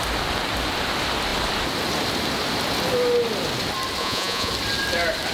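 Steady rain falling and splashing on hard wet surfaces.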